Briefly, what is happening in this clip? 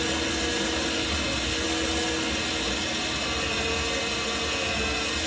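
Parkside portable metal band saw running and cutting slowly through rectangular steel tubing a couple of millimetres thick under light feed pressure: a steady machine whine with several held tones.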